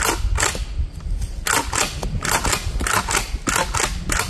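Pump-action shotgun being racked back and forth over and over, about six cycles of sharp metallic clacks in quick pairs, as the action that has been jamming is tested.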